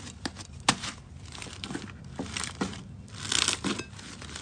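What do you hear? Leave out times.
Thick yellow slime stretched, pulled and torn by hand, giving sticky crackling and popping.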